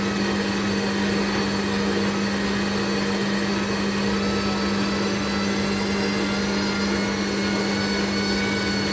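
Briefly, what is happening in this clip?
Hisense front-loading washing machine running.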